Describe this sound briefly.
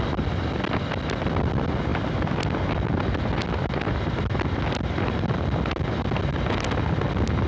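Steady wind buffeting the microphone of a moving Honda NXR 150 motorcycle, with its single-cylinder engine running at cruising speed under the wind, and a few light clicks.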